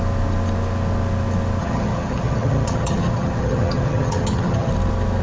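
Computer mouse clicking twice in quick pairs, about two and a half and four and a half seconds in, over a steady low electrical hum.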